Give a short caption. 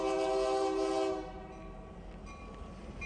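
Diesel freight locomotive's air horn played as a horn show. It gives short toots and long blasts in an uneven pattern over a steady low diesel rumble.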